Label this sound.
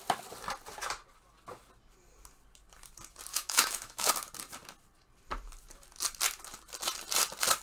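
card pack wrapper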